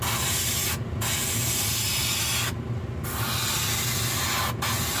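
Compressed-air paint spray gun hissing as water-based paint is sprayed on in light passes, the hiss stopping briefly about four times as the trigger is let off. A steady low hum runs underneath.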